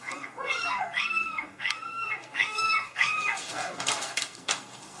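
Young Drentsche Patrijshond puppy crying in a run of high-pitched squeals, each rising and falling, about two a second. Near the end the cries stop and paper rustles briefly.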